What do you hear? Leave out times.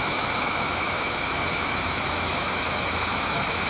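Fagor Splendid pressure cooker's valve venting steam: a steady, high hiss that holds unbroken throughout.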